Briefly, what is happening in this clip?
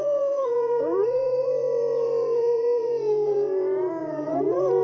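Several wolves howling together, long overlapping howls gliding up and down in pitch, over a low steady hum that breaks off a few times.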